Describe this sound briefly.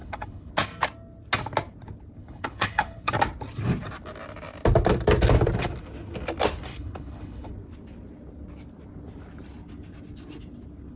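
Plastic clicks, knocks and thuds of a Ninja blender's pitcher and lid being handled and locked into place, coming in scattered groups with quiet stretches between.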